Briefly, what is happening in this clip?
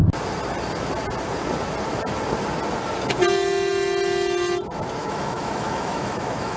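Steady road and engine noise from inside a moving vehicle on a highway.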